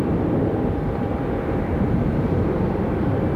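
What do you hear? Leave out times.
Twin jet engines of a Frontier Airlines Airbus A320-family airliner at takeoff thrust, a loud, steady roar as it lifts off and climbs away.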